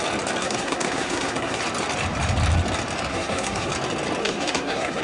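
A drag car's carbureted V8, fed by twin four-barrel carburettors, idling steadily, with a brief low swell a little under halfway through.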